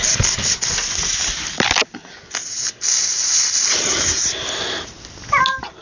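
Silly string aerosol can spraying in quick sputtering hisses, about five a second, then a couple of knocks and a longer steady spray. Near the end a cat gives one short meow.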